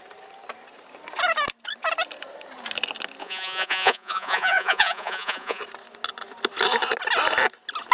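Cordless drill driving pocket-hole screws into plywood in a series of short bursts, with a high pitch that wavers up and down.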